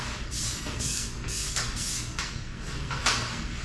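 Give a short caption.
Irregular soft shuffling and rustling over a steady low hum.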